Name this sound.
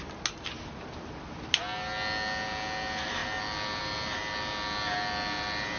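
hair clippers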